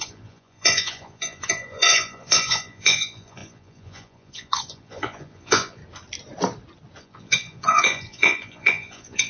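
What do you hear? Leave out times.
Metal spoon clinking and scraping against a glass soup bowl and a ceramic plate while eating.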